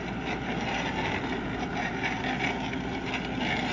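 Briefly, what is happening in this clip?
Backhoe loader's engine running steadily under hydraulic load while a Dipperfox SC600 stump crusher attachment grinds, scrapes and cracks through a tree stump.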